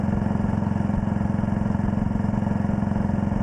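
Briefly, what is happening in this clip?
1939 Red Panther Model 40's single-cylinder four-stroke engine running steadily as the motorcycle cruises on the road.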